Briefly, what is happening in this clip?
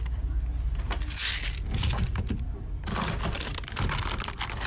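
Plastic candy wrappers and packets crinkling in repeated bursts as they are handled and set into a box.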